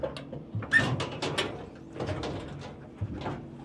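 Compartment door of a truck's enclosed headache rack being unlatched and swung open: a string of clanks and rattles, the loudest about a second in.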